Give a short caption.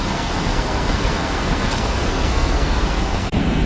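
Wind rushing over the microphone together with traffic and the hiss of wet road, heard from a bicycle riding through city streets in the rain.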